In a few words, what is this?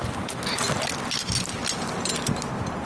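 carabiners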